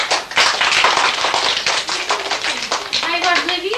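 Audience applause: many hands clapping quickly and densely, dying down after about three seconds, as a child finishes reciting a poem.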